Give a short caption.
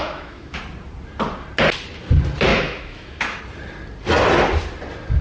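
Plasterer's trowel slapping dabs of plasterboard adhesive onto a block and brick wall for dot and dab boarding.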